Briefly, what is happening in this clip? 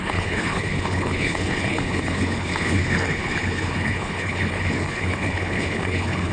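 Small boat running under motor across choppy water: a steady low motor hum under the rush of wind and water.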